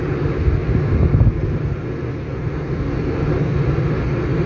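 Steady low rumble of a moving vehicle on the road: engine, tyre and wind noise, with a brief louder bump about one and a half seconds in.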